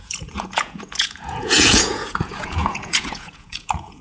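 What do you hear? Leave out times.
A person eating jjajangmyeon noodles in black bean sauce close to the microphone: steady wet chewing.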